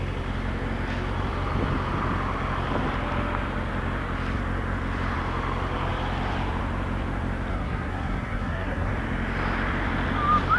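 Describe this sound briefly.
Motorcycle engine idling steadily while stopped.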